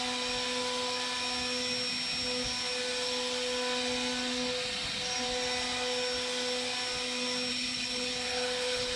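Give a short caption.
CNC router spindle running with a steady whine made of several tones while its bit cuts a groove into a wooden door panel, with a hiss of cutting noise over it.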